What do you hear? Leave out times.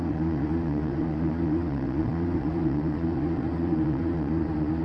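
Airliner cabin noise during the climb after takeoff: the low, steady drone of the engines and rushing air heard from inside the cabin, unchanging throughout.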